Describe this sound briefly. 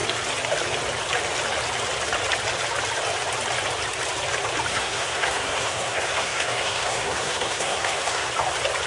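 Steady running water of a stream, an even rushing and trickling that does not change, used as the background bed of a subliminal audio track.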